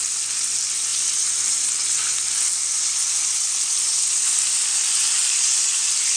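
Thick almaco jack fish steak frying in hot oil with garlic in a cast iron grill pan: a steady, even sizzle.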